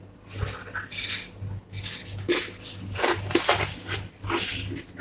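Wooden spatula stirring and scraping dry vermicelli strands around a frying pan on the stove: a run of short, faint, irregular rustling scrapes.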